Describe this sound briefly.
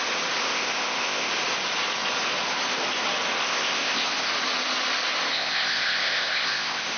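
John Deere combine running as it harvests corn: a steady, even rushing noise of the machine working and stalks feeding through the corn head.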